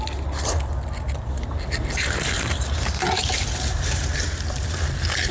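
Dry plant stems and leaves rustling and crackling as they are handled and pulled in a flower bed, with a few sharp clicks, over a steady low rumble.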